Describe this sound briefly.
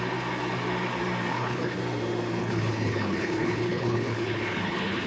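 Hoover Convertible U4401 upright vacuum, fitted with a 12-blade metal fan and a metal beater bar brushroll, running steadily on carpet.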